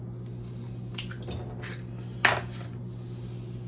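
Raw eggs cracked against the rim of a stainless steel mixing bowl: a few light taps from about a second in, then a sharper crack about two and a half seconds in, with egg slipping wetly into the bowl. A steady low hum runs underneath.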